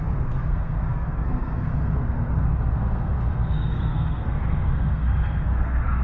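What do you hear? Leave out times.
Spinning rod cast.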